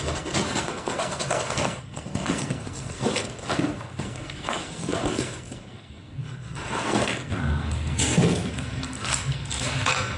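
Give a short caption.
Cardboard box being unpacked by hand: packing tape cut with a knife, the flaps pulled open and the parts lifted out, making an irregular run of rustling, scraping and small knocks.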